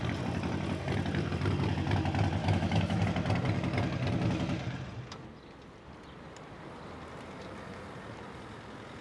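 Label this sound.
motorcycle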